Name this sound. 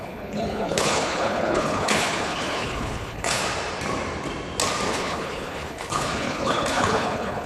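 badminton racket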